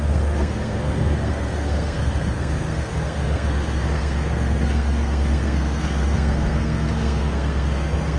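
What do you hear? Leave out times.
Jet ski engine running at speed.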